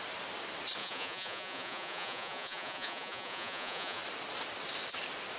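Scissors snipping through the loops of a yarn pom-pom: short sharp snips, a quick run of four about a second in, then single snips spread out after.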